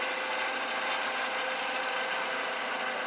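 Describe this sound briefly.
Eurocopter EC135 air-ambulance helicopter lifting off and climbing away overhead: loud, steady turbine whine and rotor noise.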